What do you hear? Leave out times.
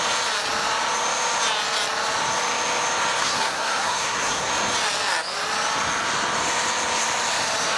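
Handheld electric planer cutting along an oak beam.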